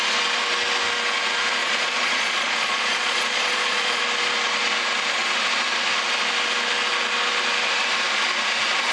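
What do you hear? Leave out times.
Milling machine spindle running steadily with a steady whine, its 3/16-inch end mill taking a light cut into a shaft.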